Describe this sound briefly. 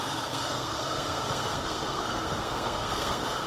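Motorcycle riding on a dirt road, engine and wind noise played back sped up in fast motion, so it comes out as an even rushing noise with no clear engine note.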